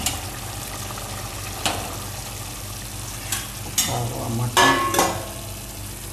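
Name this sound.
frying sauce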